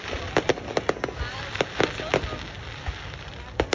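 Aerial fireworks bursting: many sharp bangs and crackles in quick, irregular succession over a constant low rumble.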